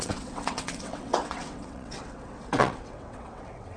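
Footsteps and knocks on old wooden floorboards and loose planks: a handful of separate knocks, the loudest nearly three seconds in.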